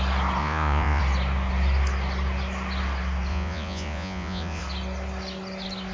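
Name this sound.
fish splash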